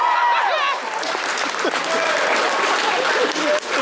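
A crowd cheering and shouting, then clapping steadily from about a second in: spectators applauding a horse and rider who have cleared a 170 cm puissance wall.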